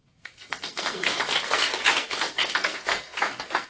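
Audience applauding. The clapping starts about half a second in and fades out near the end.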